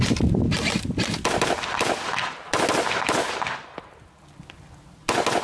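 AR-15-style rifle firing live rounds in quick succession, about three shots a second, each with a ringing echo. The firing stops for about a second just past the middle, then resumes with another rapid string.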